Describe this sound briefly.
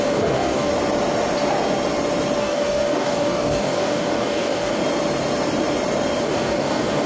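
Flying cold saw cut-off on an ERW steel tube mill running.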